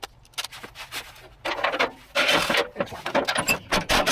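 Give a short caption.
A cordless drill with a socket runs in several short bursts as it backs out the skid plate's bolts, with clicks and metal clatter in between.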